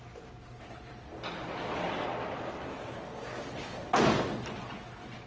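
A chalkboard panel sliding along its track for about two and a half seconds, then a single loud bang with a short ringing tail as it hits its stop.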